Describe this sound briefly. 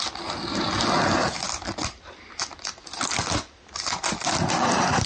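Fingers handling a cardboard chocolate box, rustling and clicking on the card in uneven spurts.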